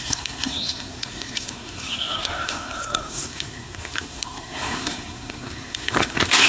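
Dry leaves crackling and rustling as macaques move over rock and leaf litter, with louder crunches near the end. A faint animal call lasting about a second comes in midway.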